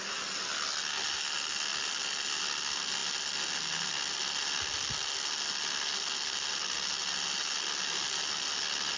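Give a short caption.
Cartridge tattoo machine running steadily with a fine buzzing hum while lining a tattoo into skin.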